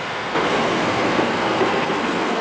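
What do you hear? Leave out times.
Freight train moving past close by behind a diesel locomotive: engine running and wheels rolling on the rails.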